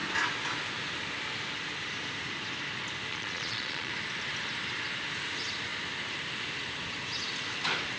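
Excavator running steadily as it works demolition debris, with a few sharp clanks and crashes of debris: two near the start and two near the end.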